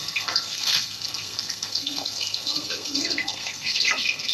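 Fish pieces frying in oil in a wok, nearly done: a steady sizzle full of small crackles. A metal spoon knocks sharply against the pan about a second in and again near the end.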